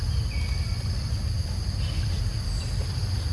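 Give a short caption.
Steady, high-pitched drone of a chorus of forest insects over a low, steady rumble.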